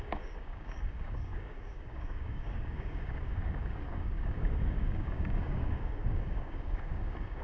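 Wind buffeting a helmet-mounted GoPro with the steady rumble of a mountain bike's tyres rolling over dirt singletrack. Occasional light clicks and rattles from the bike, the sharpest just after the start.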